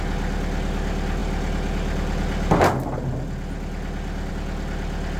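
TimberKing 2020 band sawmill's engine running steadily, not cutting. About three seconds in, a single loud thud as a sawn board is dropped off the mill.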